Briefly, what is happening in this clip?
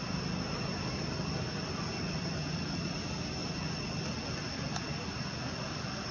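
Steady outdoor background noise: a low rumble and hiss that never changes, with two constant high-pitched tones above it.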